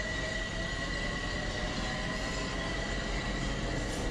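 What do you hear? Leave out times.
Metro-North commuter train at the platform: a steady hum and hiss.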